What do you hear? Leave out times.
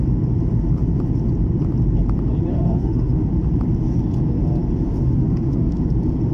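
Steady jet airliner cabin noise heard from a window seat beside the wing of a flydubai Boeing 737 in flight: an even, low rumble of the engines and rushing air that holds the same level throughout.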